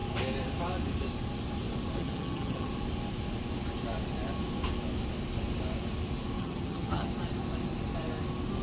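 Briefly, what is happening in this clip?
A steady mechanical hum made of several steady tones over a constant noise bed, with faint indistinct voices and a few light clicks.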